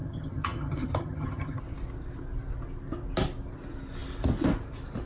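Scattered light clicks and knocks of small bottles, caps and cups being handled on a wooden tabletop, the loudest a double knock about three-quarters of the way in.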